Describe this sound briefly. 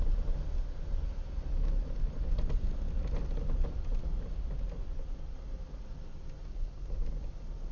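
Jeep Grand Cherokee CRD's V6 turbodiesel running steadily at low speed, with a deep rumble from the engine and tyres on a dirt trail.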